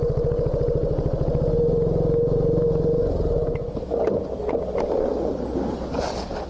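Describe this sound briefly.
KTM 200 Duke's single-cylinder engine running at low speed, its exhaust pulsing evenly.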